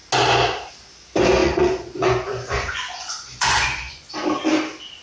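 A plastic measuring pitcher scooping liquid out of a stainless steel stockpot: about five short knocks and sloshes, each starting sharply and fading quickly.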